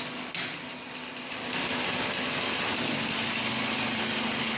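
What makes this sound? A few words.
core tube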